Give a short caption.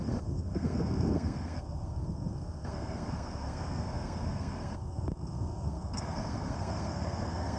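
Detroit Diesel 12.7-litre Series 60 inline-six in an International 9400 semi tractor, running steadily as the bobtail tractor drives slowly around the yard.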